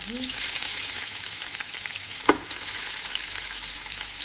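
Meat pieces sizzling as they fry in olive oil with onions and peppers in a large pot, a steady hiss, with one sharp knock about two and a half seconds in.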